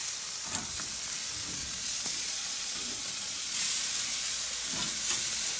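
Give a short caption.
Entrecote steaks sizzling steadily on the grate of a charcoal grill as they are turned with metal tongs, with a few sharp clicks scattered through the sizzle.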